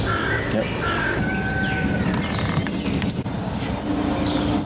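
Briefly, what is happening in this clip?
Wild songbirds calling in woodland.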